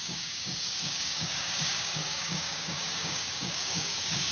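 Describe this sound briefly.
Steam locomotive 64 419, a class 64 tank engine, working a passenger train with a steady rhythm of exhaust beats.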